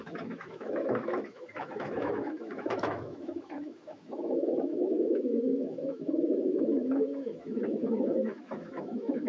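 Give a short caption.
A loft full of racing pigeons cooing continuously, many birds overlapping in a low warbling murmur.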